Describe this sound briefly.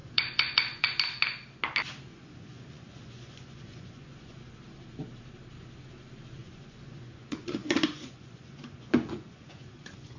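Stone pestle knocking against a granite mortar tipped over a steel pot, tapping paste out.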